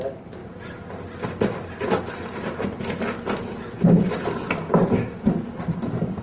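A saddled horse shifting its hooves on packed dirt: irregular thumps and knocks, the loudest about three and a half seconds in.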